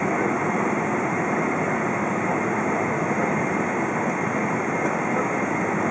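Steady jet engine and cabin noise inside a Boeing 777-200 as it taxis after landing. It is an even rush with no changes in pitch or level.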